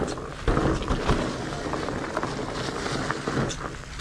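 Mountain bike rolling downhill over dirt and fallen leaves: steady tyre and drivetrain rattle, with hard thumps from bumps about two-thirds of a second in, just over a second in, and near the end.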